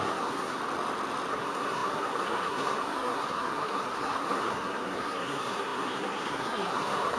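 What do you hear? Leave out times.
Hand brazing torch flame burning steadily, a loud, even rushing noise, as it heats a 3/8-inch copper refrigerant line joint for brazing.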